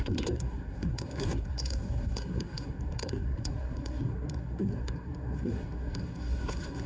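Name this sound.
fishing tackle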